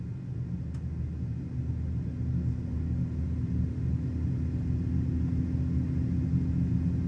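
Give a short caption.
Pratt & Whitney PW4077 turbofan engine of a Boeing 777-200 starting, heard from inside the cabin.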